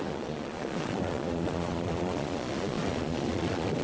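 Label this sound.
wind noise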